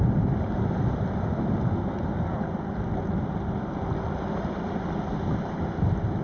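Wind buffeting the microphone in uneven gusts, a steady low rumbling rush with no distinct events.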